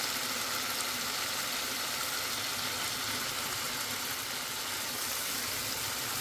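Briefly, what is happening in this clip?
Onion and spice masala sizzling steadily in a nonstick frying pan on medium heat while it is stirred with a silicone spatula, a little water added so the spices don't burn.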